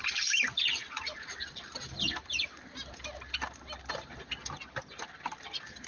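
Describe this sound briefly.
A flock of budgerigars chattering in short, high chirps and squawks while pecking at seed.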